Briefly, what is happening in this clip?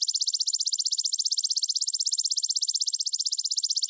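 Belalang raja (king grasshopper) calling in a fast, dense, unbroken high-pitched buzz made of very rapid pulses.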